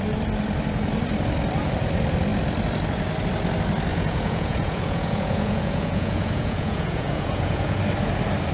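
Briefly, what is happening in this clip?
Engines of vintage tractors running at low speed as the tractors drive past one after another, a steady low engine note.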